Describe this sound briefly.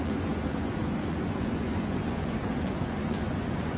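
Seed cleaning machine running, with seed passing through it.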